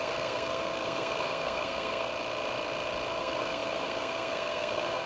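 Appion G5 Twin refrigerant recovery machine running steadily with a constant hum and whine, its compressor pumping R-410A out of a home air conditioner into a recovery tank.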